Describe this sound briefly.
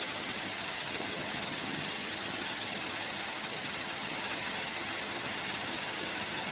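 A steady, loud hiss.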